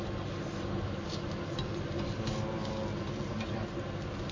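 Vegetable slices sizzling on a hot ridged grill pan, with scattered crackles and light clicks of metal tongs as they are turned, over a steady low hum.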